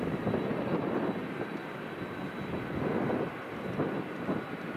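Jet airliner engines rumbling steadily, the sound swelling and fading slightly.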